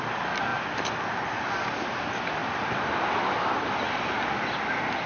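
Steady outdoor background hum of distant road traffic, with a few faint clicks.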